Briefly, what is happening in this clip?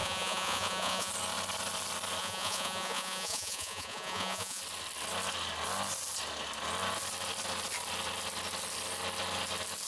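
Ryobi two-stroke full-crank string trimmer engine running at high revs with the cutting line spinning, with a few brief dips in speed.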